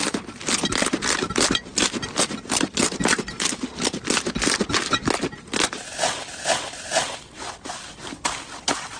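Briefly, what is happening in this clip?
Hands squeezing, pressing and stretching slime, giving a dense run of sticky crackles and small pops.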